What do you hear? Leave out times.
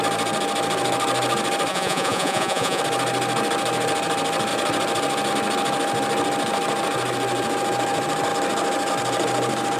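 Metal lathe running steadily with a constant whine while its cutting tool turns down the thin centre of a connecting rod.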